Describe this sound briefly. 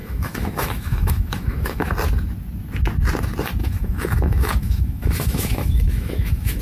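Book-page paper being torn by hand: a string of short, crisp rips and crackles, with rustling and handling of the paper throughout.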